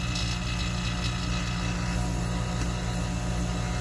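VEVOR 1/4 HP single-stage rotary vane AC vacuum pump running steadily with its ports capped. Near the end the intake is uncapped and the pump suddenly gets louder as it starts drawing air.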